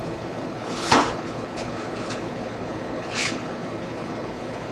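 Steady background noise in a processing room, with a sharp knock about a second in, two faint clicks, and a softer knock a couple of seconds later.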